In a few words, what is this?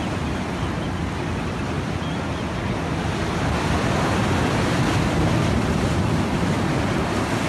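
ocean waves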